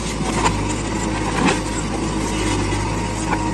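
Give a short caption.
JCB 3DX backhoe loader's diesel engine running steadily as the backhoe digs and swings, with a few short sharp knocks during the work.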